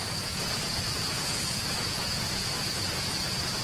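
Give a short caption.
A steady, high-pitched insect chorus, one unbroken drone, over faint even background noise.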